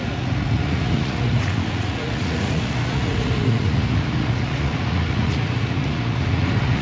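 Towboat's diesel engines droning steadily and low, laboring hard as the boat pushes a heavily loaded barge tow upstream against the current.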